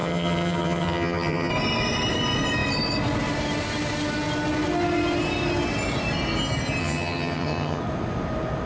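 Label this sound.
train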